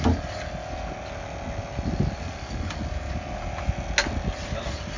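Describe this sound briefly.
Fishing boat's deck-mounted inboard engine running steadily, with low wind rumble on the microphone and a few sharp knocks on the wooden hull.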